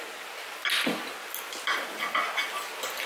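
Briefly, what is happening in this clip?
Metal fork clinking against a plate while twirling and picking up fried noodles.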